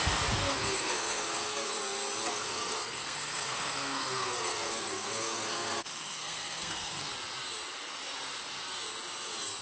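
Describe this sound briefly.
Electric angle grinder with a flap disc running against steel weld seams, its motor pitch dipping and recovering as it bites, grinding the welds on repair patches flush.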